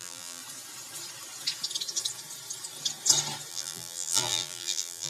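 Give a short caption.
Batter-coated chicken pieces sizzling and crackling in hot oil over a low gas flame.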